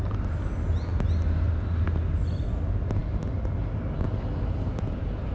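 Steady low outdoor background rumble, with a few faint light clicks and faint high chirps.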